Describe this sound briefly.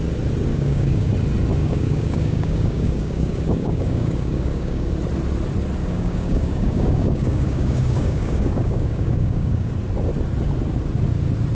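Motorcycle on the move: a steady low rumble of engine and road noise, with wind buffeting the microphone.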